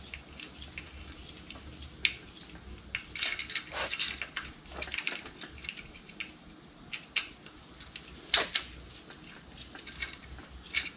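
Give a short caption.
Metal hand tools clinking, tapping and scraping at the crankshaft nose and front seal housing of a 6.7 Cummins ISB engine.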